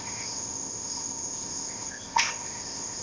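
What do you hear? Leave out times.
Insects chirring steadily in a high pitch, with a few brief chirps and faint clicks.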